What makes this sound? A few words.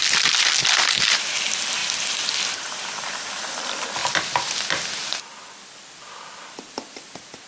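frying pan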